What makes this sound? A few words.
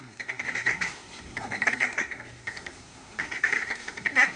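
duck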